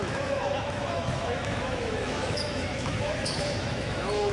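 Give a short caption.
Basketball game in an echoing gym: the ball bouncing on the court under the chatter and shouts of players and spectators.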